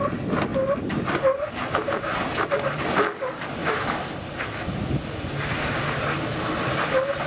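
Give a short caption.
Toyota Tacoma pickup's engine running under load as the truck struggles, stuck with a front wheel down in a rock crack. Its tyres scrub and chirp against the sandstone over and over, with scrapes and knocks of rubber and metal on rock.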